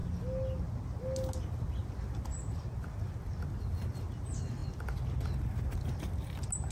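A dove cooing: three short low coos about a second apart. Faint high chirps and scattered light ticks follow, with one sharper tick near the end.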